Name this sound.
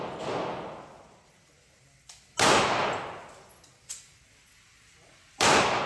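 pistol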